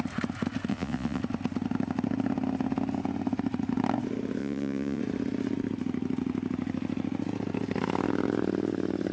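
KTM LC8 V-twin engine in a four-wheel-drive kart running loud and steady at low revs as the kart drives and climbs a dirt slope, its engine not yet tuned. The engine comes in abruptly at the start, with small changes in throttle about halfway and near the end.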